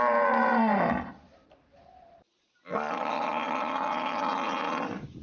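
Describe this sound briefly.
Two long bovine calls.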